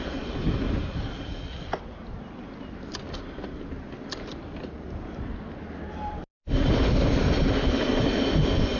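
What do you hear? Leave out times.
Mountain bike riding along a rough dirt trail: a steady, rattling rumble of tyres over the ground and the bike's parts shaking.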